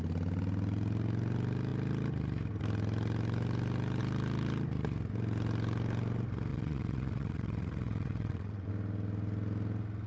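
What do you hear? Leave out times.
Harley-Davidson V-twin motorcycle engine and exhaust under way, heard from the rider's seat.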